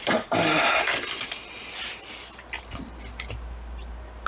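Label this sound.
handling noise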